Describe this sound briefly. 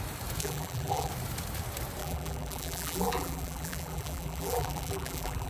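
Whole striped bass and eggplants sizzling on a hot grill grate, a steady hiss with light crackling.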